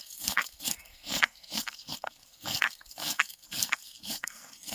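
Crunching and rustling of bog shrubs and moss as cranberries are picked from the low plants, a series of short, irregular crunches about two or three a second.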